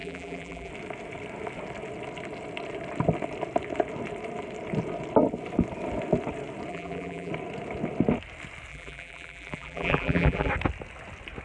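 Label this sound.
frying pan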